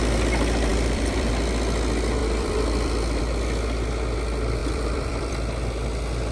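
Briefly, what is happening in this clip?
Heavy diesel engine of earthmoving machinery running steadily.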